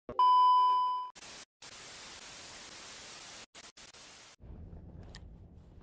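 Edited TV no-signal effect: a loud steady beep at about 1 kHz, like a test tone, for about a second, then TV static hiss with a few brief dropouts for about three seconds. Near the end the static cuts off and quieter outdoor ambience from the boat comes back.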